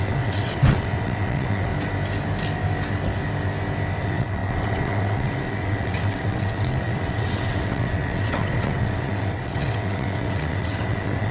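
Steady low machine hum with a faint high whine, under light handling noises: soft clicks and rustles as chunks of cream cheese go into a blender jug of liquid, with one sharp knock about half a second in.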